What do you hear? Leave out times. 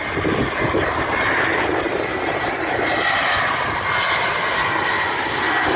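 Airbus A321-211 airliner on landing approach, gear down.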